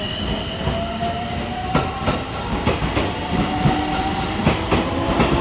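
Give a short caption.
A JR West 223 series 1000 electric train's inverter-driven traction motors whine as it accelerates away from the platform, the whine rising steadily in pitch over a low rolling rumble.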